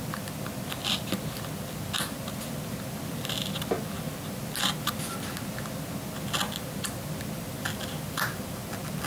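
Hobby knife cutting and notching feather lines into a basswood bird wing: faint short scrapes and sharp little clicks, scattered every second or two.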